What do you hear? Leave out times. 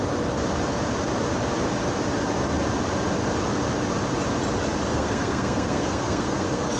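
Steady, even noise of running machinery, with no pauses or changes in level.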